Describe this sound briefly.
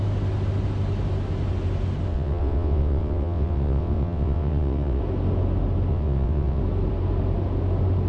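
Cessna 152's four-cylinder Lycoming engine and propeller running steadily in cruise flight, a constant drone heard inside the cockpit.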